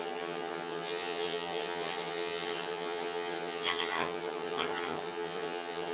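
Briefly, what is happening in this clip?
A stack of tortillas heating in a frying pan.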